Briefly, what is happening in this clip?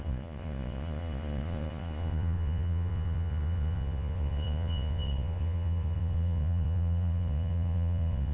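2017 Bobcat S630 skid steer loader's diesel engine running, heard from inside the cab.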